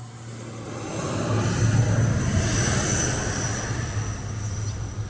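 Twin-turboprop airliner running its engines at high power: a steady propeller drone with a thin high turbine whine. It swells about a second in and slowly eases off toward the end.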